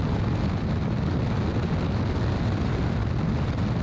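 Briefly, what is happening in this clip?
Evektor SportStar RTC light aircraft in flight, heard from a camera on its underside: the Rotax 912 ULS flat-four engine and propeller drone steadily, mixed with a loud rush of airflow over the microphone.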